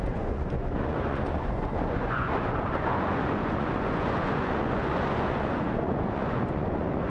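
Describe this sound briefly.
Strong wind rushing and buffeting over the microphone of a pole-held action camera during a parasail flight, a loud steady roar of air.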